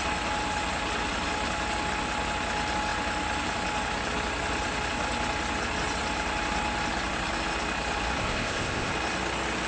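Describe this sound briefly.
Heavy truck engine running steadily while the trailer's conveyor unloads sand.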